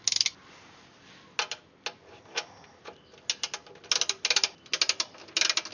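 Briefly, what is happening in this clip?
Socket wrench ratchet clicking in several short runs as the 14 mm oil drain plug is worked loose for an oil change.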